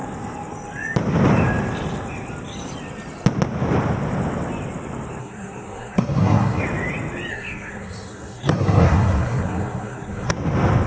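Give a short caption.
Aerial fireworks shells bursting.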